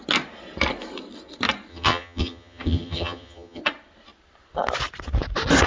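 DTD squid jigs, plastic lures with metal hook crowns, being picked up and set down on a wooden tabletop: a string of light clicks and taps. About four and a half seconds in comes louder rustling and rubbing, the loudest part, as the camera phone is handled and moved.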